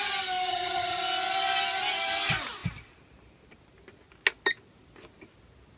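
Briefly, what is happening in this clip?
Hubsan H107D micro quadcopter's four small coreless motors whining as it hovers, the pitch wavering slightly.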